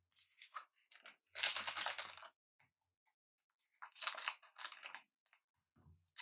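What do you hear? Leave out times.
Trading card pack wrapper being torn open and crinkled: two longer crackling rips.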